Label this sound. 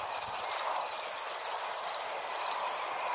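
insect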